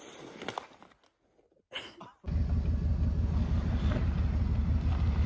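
A car engine running hard as a stuck sedan tries to drive out of snow and ice: a loud, steady low drone that starts suddenly about two seconds in. Before it there are only faint outdoor sounds, with one sharp click about half a second in.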